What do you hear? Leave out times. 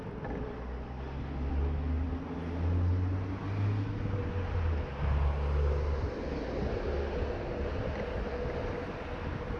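Bosch Performance Line Cruise mid-drive motor whining steadily under pedal assist on a moving e-mountain bike, over tyre and wind noise.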